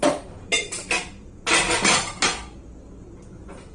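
Metal kitchen dishes and utensils clattering and clinking as they are handled and set down: a few sharp knocks in the first second, then a longer clatter about two seconds in.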